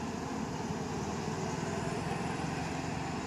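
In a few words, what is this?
excavator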